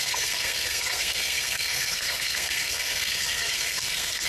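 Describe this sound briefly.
Battered chicken legs deep-frying in hot oil in a cast-iron skillet.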